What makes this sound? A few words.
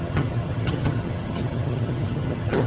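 pizza dough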